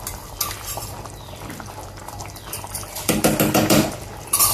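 Ladle stirring a pan of simmering fish curry, with light clicks of the ladle against the pan and two louder bouts of stirring in the second half.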